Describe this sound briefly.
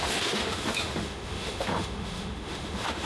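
Packing material rustling and crinkling as hands dig through a cardboard box.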